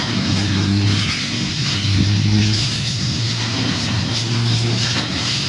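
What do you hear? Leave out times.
Machinery running steadily: a low, even hum with a high hiss over it.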